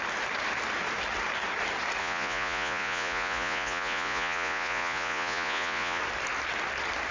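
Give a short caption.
Audience applauding, a steady dense mass of clapping that keeps an even level throughout.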